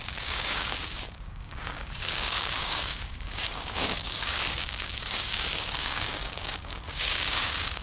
river Drava, Dvorjane - dry leaves, willow, poplar, walking